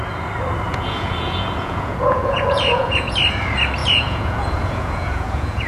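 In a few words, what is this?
birds and train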